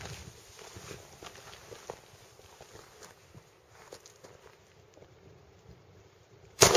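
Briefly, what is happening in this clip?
Light crunching footsteps and scattered clicks of handling on gravelly ground.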